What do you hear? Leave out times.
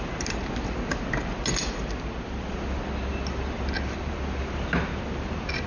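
Small steel parts of an old Swiss Army knife clinking and clicking as they are handled and fitted onto the pins of the liner. It is a scattering of sharp metallic clicks, a few of them loud.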